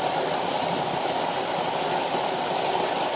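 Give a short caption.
Small waterfall spilling into a shallow pool: a steady rush and splash of falling water.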